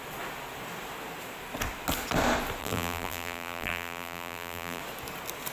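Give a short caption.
Sheets of office paper handled at a desk beside a two-hole paper punch.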